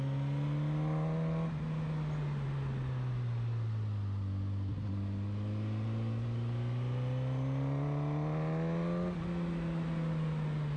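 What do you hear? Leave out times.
Suzuki GSX-S1000's inline-four engine and exhaust heard from the saddle while riding through bends. The engine pulls up and backs off several times, its pitch rising and falling in long sweeps as the throttle opens and closes.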